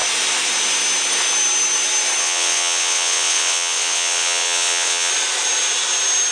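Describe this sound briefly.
Electric concrete drill boring into a concrete slab floor with a masonry bit.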